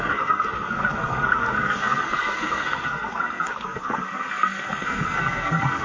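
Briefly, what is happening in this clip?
Scuba diver breathing through a regulator underwater.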